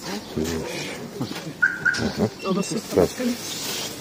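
Low, indistinct talk between people, with a couple of short high chirps about two seconds in.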